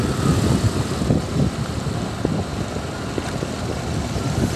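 Wind buffeting the microphone on a moving two-wheeler, a rough, fluctuating roar over the road and engine noise of the ride.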